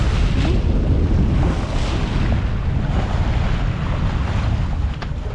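Wind buffeting the microphone over the wash of water along the hull of a sailboat under sail, a steady noise that is strongest in the lows.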